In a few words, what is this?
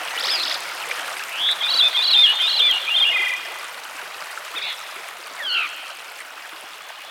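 bird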